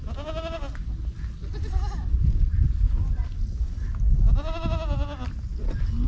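A herd of goats bleating: two clear, wavering bleats about half a second in and near the end, with a fainter one in between, over a steady low rumble.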